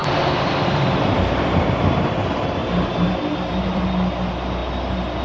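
Table saw running with its blade cutting a walnut board fed along the fence, a steady loud whir with a low hum that grows stronger as the cut goes on.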